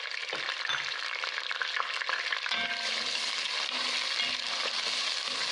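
Chopped onion sizzling as it fries in hot oil in a pot. A wooden spoon starts stirring it about halfway through, and the sizzle thickens.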